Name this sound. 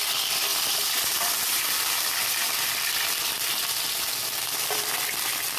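frying pan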